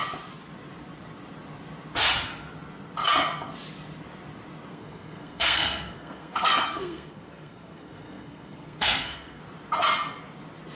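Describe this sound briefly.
A 135 lb barbell clanking down on a power rack's pin safeties during rack pulls.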